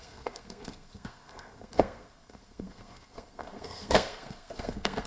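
A cardboard gift box being opened by hand on a table: a small cutter slitting its seal sticker, with light scrapes and taps and two sharper knocks about two and four seconds in.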